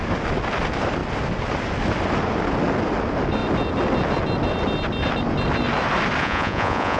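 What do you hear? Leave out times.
Wind rushing over the microphone of a motorcycle at speed, swelling in gusts.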